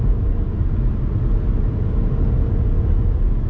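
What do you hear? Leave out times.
Vehicle driving along a road, with a steady low rumble of road and wind noise and a faint tone that wavers slightly in pitch. A few light ticks come through now and then.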